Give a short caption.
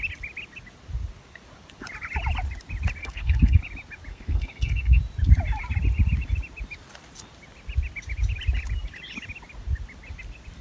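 Ducklings peeping in quick high trains of calls, in repeated clusters.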